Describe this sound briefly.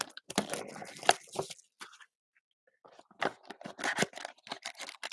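Foil wrapper of a Chronicles Draft Picks trading-card pack being torn open and crinkled by hand, in two stretches of crackling with a short pause between.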